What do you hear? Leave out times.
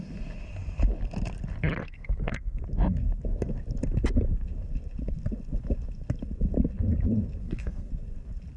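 Water gurgling and rushing past an underwater camera housing as a freediver swims up along a descent line.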